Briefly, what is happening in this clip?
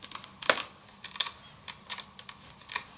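Irregular small clicks and taps of a screwdriver and fingers working on the plastic underside of an opened Lenovo Z50 laptop.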